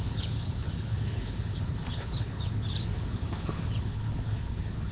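Small birds chirping, short high chirps at irregular intervals, over a low steady background hum.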